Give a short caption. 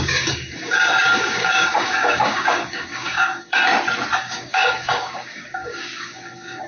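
Steel ladle scraping and clanking against the inside of a pressure cooker as curry is stirred, with ringing metal clangs.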